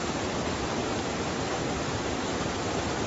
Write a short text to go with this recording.
This area near the Best factory is a strange, surreal, empty landscape, covered in industrial coal waste, plants are beginning to re-establish. It is quiet and rather peaceful. Water black with coal dust gushes from rusty pipes. The sediment settles and the water, somewhat cleaner, flows into the larger pool. It seems relatively uncontaminated as many geese, duck and coots live here. Falcons fly around.